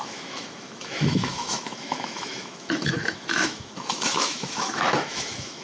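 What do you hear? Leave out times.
Cardboard hobby boxes of trading cards being handled and unwrapped by hand: irregular crinkles, scrapes and taps.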